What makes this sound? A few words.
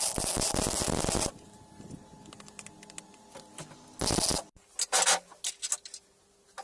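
welding, drill press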